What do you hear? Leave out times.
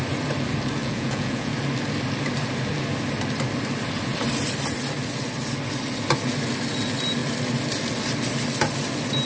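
Rice noodles and vegetables being stir-fried in a wok: chopsticks tossing the noodles and clicking against the pan now and then.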